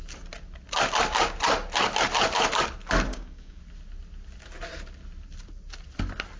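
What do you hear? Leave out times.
Plastic tubes of small chocolate-coated candy balls handled, giving short bursts of clicking and rattling.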